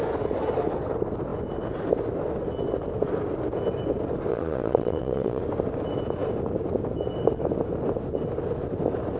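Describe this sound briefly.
Steady road and tyre rumble of a bicycle ride heard from a bike-mounted camera, with small rattles and clicks over the cracked pavement.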